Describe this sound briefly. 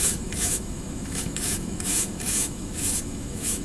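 A stiff-bristled brush scrubbing back and forth across a plastic AM3+ CPU socket on a motherboard.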